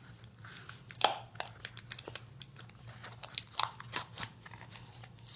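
Packing tape being pressed and smoothed by hand onto a folded cardboard toilet-paper roll: scattered crinkles, rustles and small taps of tape and cardboard, the sharpest about a second in, over a faint steady low hum.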